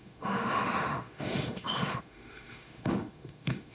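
Scratch-off lottery ticket being scratched, its coating rubbed off in two short rasping spells. Two sharp clicks follow about three seconds in, half a second apart.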